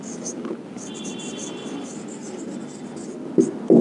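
Dry-erase marker writing on a whiteboard: a run of short, faint scratchy strokes as a word is written out, with a thin high squeak from the marker tip for about a second, starting about a second in.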